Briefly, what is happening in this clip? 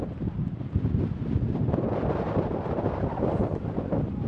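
Wind blowing on the microphone outdoors: a low, uneven rush that rises and falls without a break.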